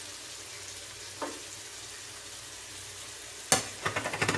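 Chicken liver and freshly added diced tomatoes sizzling steadily in a hot tawa. Near the end a wooden spoon knocks once against the pan, then scrapes and stirs the mixture in a quick run of strokes.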